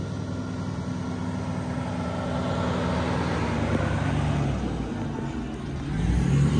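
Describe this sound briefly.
Pickup truck towing a livestock trailer.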